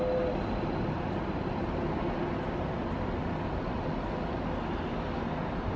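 Steady outdoor rush of distant traffic and wind from a high open balcony. A whistle's held chord of several tones cuts off about half a second in, and a few low wind thumps hit the microphone near the end.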